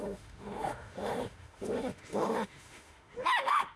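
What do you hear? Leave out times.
Puppies barking in high, yappy voices.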